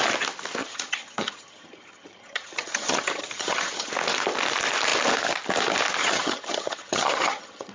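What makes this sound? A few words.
padded envelope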